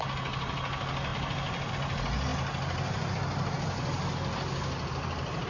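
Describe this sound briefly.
MAN truck's diesel engine running at low speed as it hauls a low-loader trailer of boulders, the engine note shifting now and then.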